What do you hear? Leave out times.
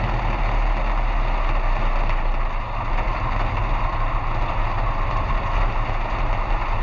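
B-Mod dirt-track race car's V8 engine running steadily at low revs, heard from inside the cockpit.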